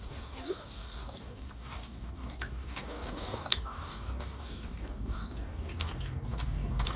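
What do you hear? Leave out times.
Two people eating with their hands: biting and chewing mouthfuls of rice and side dishes, with crunches and many scattered short clicks.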